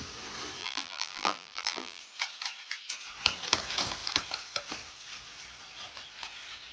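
Bamboo stalks and dry leaves rustling, with irregular sharp cracks and snaps, as a bamboo pole is cut and pulled out of a thicket.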